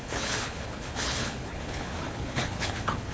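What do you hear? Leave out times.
Cloth rag rubbing and wiping over greasy engine-bay parts in soft swishes.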